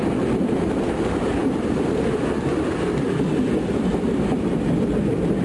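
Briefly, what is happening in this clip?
Steady rumble of a steam-hauled heritage passenger train's coaches rolling over the track, heard from on board.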